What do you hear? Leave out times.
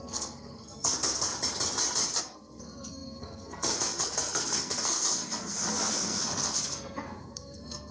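Hydraulic rock breaker on an excavator hammering stone.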